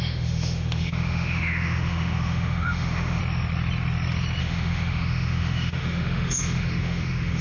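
Steady low drone, with a few faint bird chirps about one and a half seconds in and one short, high rising chirp near the end.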